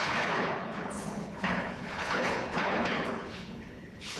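Heavy-duty steel shelving unit being wrestled upright: its metal frame scraping and thumping on a concrete floor in a run of noisy bursts, with a short lull near the end.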